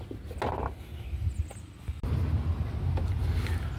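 Handling noise of the Corolla's plastic engine cover being set down: a sharp knock at the start and a short clatter about half a second in. About two seconds in the sound changes suddenly to a steady low rumble.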